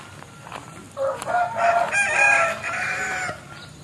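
A rooster crowing once, a single long call of about two seconds that starts about a second in.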